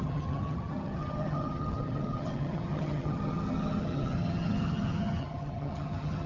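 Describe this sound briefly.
Street traffic: motor vehicle engines running and passing close by.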